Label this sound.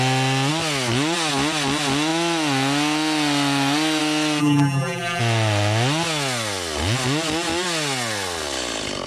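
chainsaw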